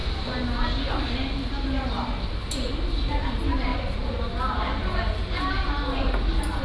Small village, Birdsong, Traffic Sound